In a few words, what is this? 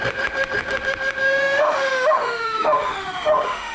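foam blaster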